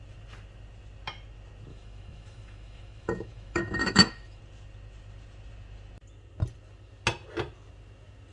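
A glazed earthenware pot's lid clinks as it is set in place, a quick cluster of knocks about three to four seconds in. Near the end, a glass jar knocks against a stainless steel pot three times.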